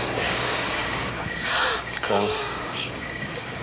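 Crickets chirping steadily, about three chirps a second. About two seconds in, a woman in labour draws a breath and gives a short moan that falls in pitch.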